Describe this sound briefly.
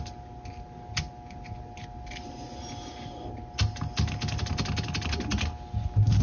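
Runs of rapid light clicks and taps from small parts of a Sony TC-WR950 cassette deck's tape transport being handled, in two bursts.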